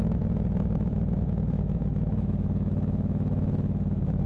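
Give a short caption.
Triumph 1200 cc parallel-twin motorcycle engine on the move, heard raw from the bike.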